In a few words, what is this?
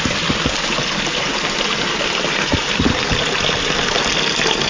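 running water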